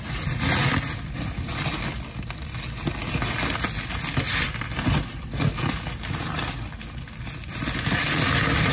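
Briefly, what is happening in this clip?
Plastic bubble wrap crinkling and rustling as it is handled and pulled away, in irregular bursts.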